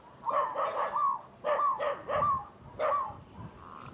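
A dog barking repeatedly, about eight short barks in irregular bunches.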